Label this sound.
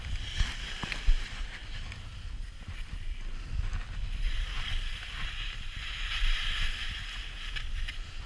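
skis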